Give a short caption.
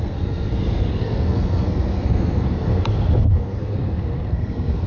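Steady low road and engine rumble of a car on an expressway, heard from inside the cabin.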